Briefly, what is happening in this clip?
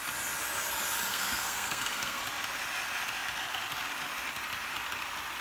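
Hornby OO-gauge Flying Scotsman model train running on its track.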